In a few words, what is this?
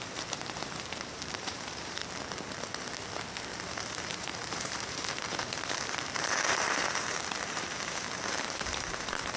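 campfire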